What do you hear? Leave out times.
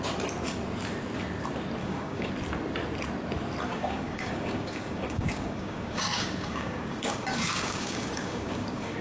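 Close-up eating sounds: chewing and crunching a fried pakoda, with scattered sharp clicks.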